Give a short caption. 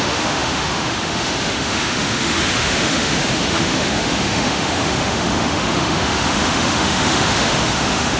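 Ocean surf breaking and washing up the shore, swelling and easing as the waves come in, with wind rumbling on the microphone.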